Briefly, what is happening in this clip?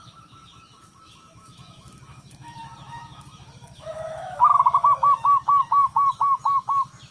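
Zebra dove (perkutut) singing: several phrases, each opening with a swooping coo that runs into a quick, even string of short cooing notes.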